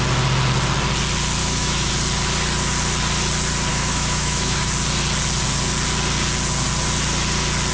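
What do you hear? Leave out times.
Engine-driven pressure washer running steadily, its engine's drone under the hiss of a high-pressure water jet sprayed from a lance onto block paving.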